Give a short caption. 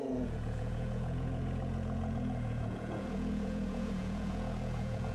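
Ford GT's twin-turbo V6 through its QuickSilver Inconel exhaust, revved in a series of quick throttle blips, each rising sharply and falling back.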